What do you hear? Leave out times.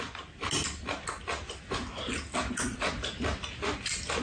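Eating sounds: chewing and mouth noises mixed with many short, irregular clicks of spoons and chopsticks against stainless steel bowls.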